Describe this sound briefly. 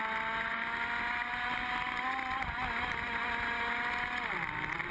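Iame X30 125cc two-stroke kart engine heard from on board at race pace.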